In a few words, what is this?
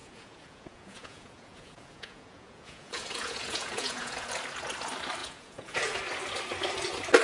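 pouring water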